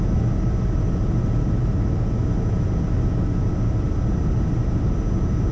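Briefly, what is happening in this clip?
Helicopter in flight: a loud, steady drone of the engine and rotors with a thin, steady whine over it.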